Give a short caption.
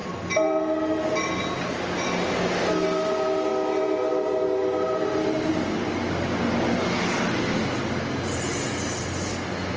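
NJ Transit commuter train's Nathan K5LA air horn sounding the grade-crossing signal: two long blasts, a short one and a long one.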